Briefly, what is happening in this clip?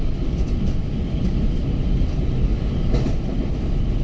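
Indian Railways train running along the track, a steady loud rumble and rattle with scattered sharp clicks from the wheels on the rails.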